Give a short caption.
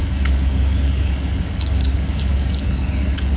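Small crisp clicks and smacks of someone eating chicken with her fingers, over a steady low hum.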